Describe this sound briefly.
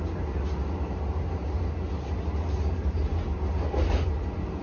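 Vande Bharat Express electric train running at speed, heard from on board: a steady low rumble of wheels on rail, with faint occasional clicks.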